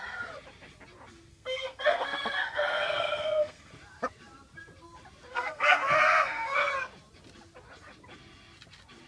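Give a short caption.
Thai gamecock roosters crowing.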